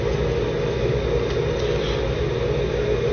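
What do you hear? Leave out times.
Steady low background rumble with a faint constant hum.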